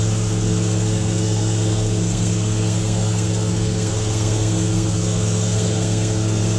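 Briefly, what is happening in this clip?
Gyrocopter's engine and propeller running steadily in level flight, a constant drone under an even rush of air.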